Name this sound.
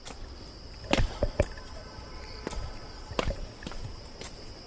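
footsteps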